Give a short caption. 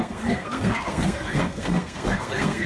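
Thomas the Tank Engine locomotive rolling slowly past close by.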